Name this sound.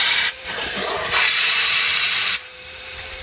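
steam cleaner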